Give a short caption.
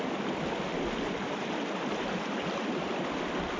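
Shallow river running over a riffle.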